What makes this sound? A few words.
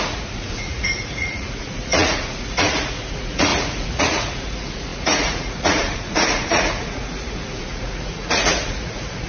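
knocks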